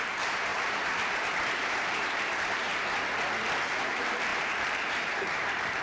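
Audience applauding, starting suddenly and holding steady at a strong level.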